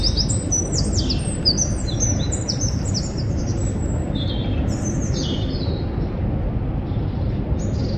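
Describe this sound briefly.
Small birds chirping and singing.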